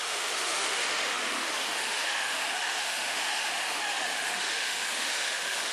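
Electric-locomotive-hauled passenger train passing close by at speed: a loud rush of wheels on rails as the locomotive and coaches go by, with faint wheel squeal, falling away near the end as the last coach passes.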